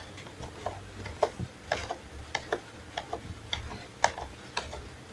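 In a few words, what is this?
mouse and keyboard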